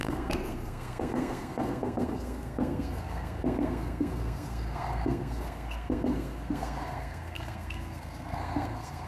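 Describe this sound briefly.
Marker pen writing on a whiteboard: a string of short, irregular strokes and taps, with a few brief high squeaks.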